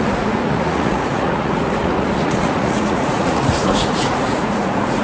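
Steady loud hiss with soft rubbing strokes over it: a felt chalkboard eraser wiping the board, then hands rubbing a forearm.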